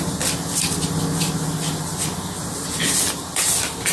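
A large oracle card deck being shuffled by hand, cards slid from one hand to the other in a series of soft, irregular swishes. A faint steady low hum runs underneath.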